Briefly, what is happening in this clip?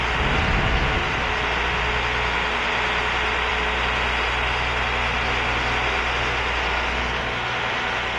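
Bucket truck's engine idling, a faint steady hum.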